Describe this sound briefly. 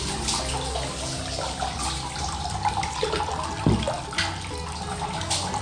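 Water splashing and running in a hot-spring bath as water is poured from a plastic bath pail.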